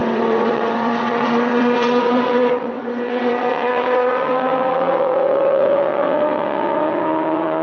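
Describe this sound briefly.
Porsche 917K's air-cooled flat-12 racing engine, loud and close.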